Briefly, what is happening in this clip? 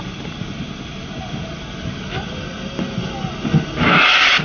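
BR Standard Class 5 4-6-0 steam locomotive standing with a low background rumble.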